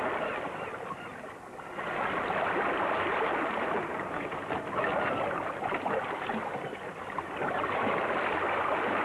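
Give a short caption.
A flock of gulls crying and squawking, the calling swelling and fading several times.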